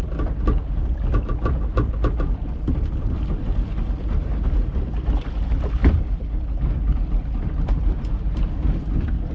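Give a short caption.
Steady low rumble of a small fishing boat at sea, wind on the microphone and the boat's outboard motor, with scattered clicks and knocks as a skipjack tuna is hauled in by hand and brought aboard.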